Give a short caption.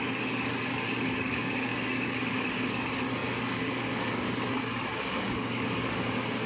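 Diesel engine of a Caterpillar CB-634C tandem-drum roller running.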